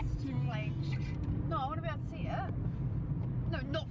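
Steady low rumble of a car's engine and road noise heard inside the cabin of a moving car, starting just after the opening moment, with a person's voice over it.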